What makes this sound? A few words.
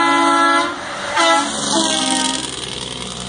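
truck horn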